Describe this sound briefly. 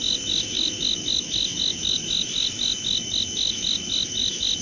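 Night insect chorus of crickets calling.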